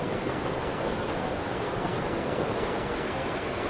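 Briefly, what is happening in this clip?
Shallow mountain creek rushing over rocks in small rapids: a steady, even wash of water.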